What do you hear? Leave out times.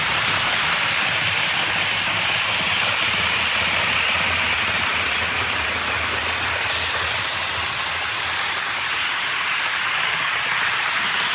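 H0 scale model train, a Piko CD Railjet hauled by a Rh 1216 Taurus electric locomotive, running along the track.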